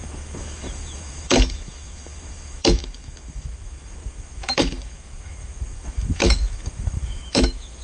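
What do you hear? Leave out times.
Axe chopping into a fallen log.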